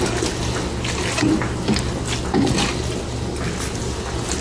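A spoon stirring thick egusi soup in a pot, making a few soft wet squelches over a steady low hum.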